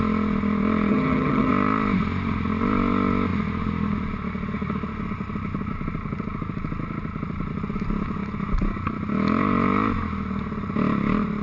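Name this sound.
dirt bike engine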